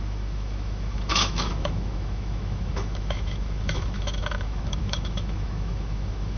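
Steady low electrical hum picked up by a webcam's microphone, with a string of small clicks and scrapes from about a second in until past five seconds, the sound of the webcam being handled and shifted.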